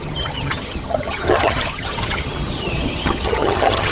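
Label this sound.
paddling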